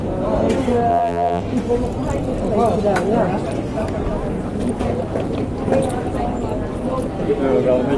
A walk in Maastricht. People walking quietly in the very commercial street of Maastricht. Bells ringing on Markt.
Maastricht, Netherlands, 20 October 2018, 15:00